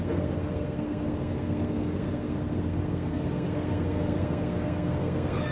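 Steady drone of ship diesel engines at work, with several even humming tones. A few faint high chirps step downward near the end.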